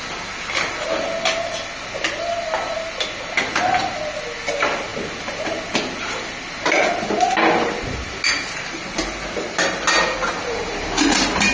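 Dishes and kitchen utensils clinking and knocking in irregular strikes, some ringing briefly, louder and more frequent in the second half.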